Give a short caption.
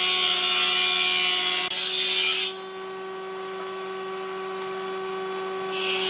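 A power tool working wood: its motor hums steadily throughout, and a loud rasping of the tool biting into the wood comes in three long passes with short breaks between.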